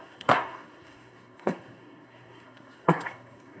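A spoon knocking against a glass mixing bowl while stirring stiff biscotti dough: four sharp knocks at uneven intervals, each with a short ring.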